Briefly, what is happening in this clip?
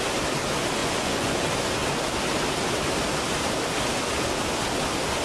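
Steady roar of rushing water from Rancheria Falls, an even, unbroken hiss that holds level throughout.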